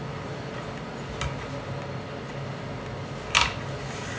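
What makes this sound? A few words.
knife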